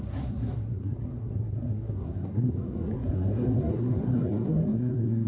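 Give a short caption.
A steady low motor hum, with a few knocks from things being handled.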